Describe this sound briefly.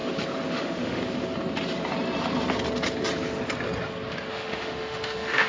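Steady mechanical hum of a ski tow's drive and running cable, with skis scraping and hissing over packed snow.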